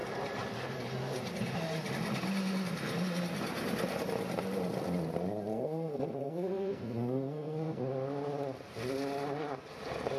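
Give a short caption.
Rally car engine revving hard through a gravel stage, its pitch rising and falling repeatedly with gear changes and lifts of the throttle.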